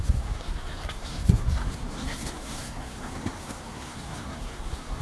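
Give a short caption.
An Akita puppy and another puppy play-wrestling on grass.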